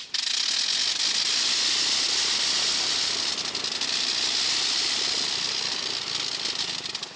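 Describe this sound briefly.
Le Rhône nine-cylinder rotary aircraft engine being hand-propped on a test stand.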